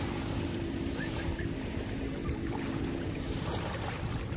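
Steady rush of wind and surf at the seashore, with a low steady hum underneath that stops about three and a half seconds in.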